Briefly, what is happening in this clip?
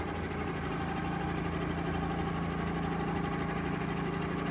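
Steady hum of a combine harvester and tractor unloading grain into a chaser bin.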